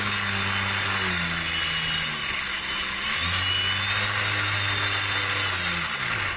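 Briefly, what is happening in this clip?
Electric motor and propeller of a small indoor radio-controlled flying model carrying the camera: a steady hum with a high whine, its pitch repeatedly rising and falling as the throttle changes.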